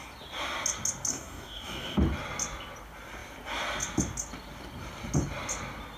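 A 24 kg kettlebell one-arm long cycle (clean and jerk) set at a steady pace. Three dull thumps from the reps, the first the strongest, come about every second or two. Hard, hissing breaths work in time with the lifts between them.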